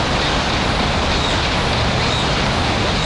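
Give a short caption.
Steady outdoor forest ambience: an even hiss.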